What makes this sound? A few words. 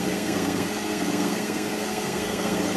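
washing machine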